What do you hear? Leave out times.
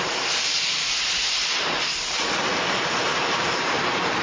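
Oxy-fuel cutting torch flame hissing steadily as it preheats a cast steel part before a cut.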